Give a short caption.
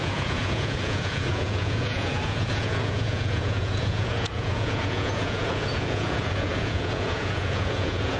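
Loaded iron-ore wagons rolling past: a steady rumble and clatter of their steel wheels on the rails.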